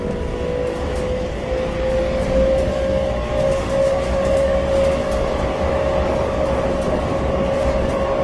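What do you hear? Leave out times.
CAF Urbos 3 tram heard from inside while running.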